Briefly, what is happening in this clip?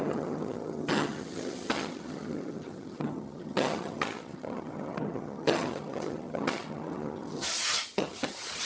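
Fireworks going off: many sharp bangs of aerial bursts at irregular intervals, over a continuous rumble of more fireworks further off.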